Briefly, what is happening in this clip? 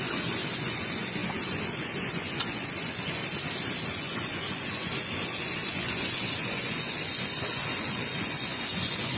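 Insects droning steadily at a high pitch.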